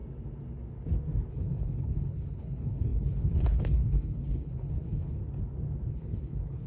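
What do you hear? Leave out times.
Road noise inside a moving car: a steady low rumble of tyres and engine, with a few brief sharp knocks or clicks along the way.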